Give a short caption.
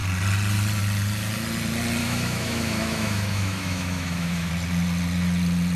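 Lamborghini Aventador SV Roadster's V12 running at a low, steady idle as the car creeps along in an underground car park.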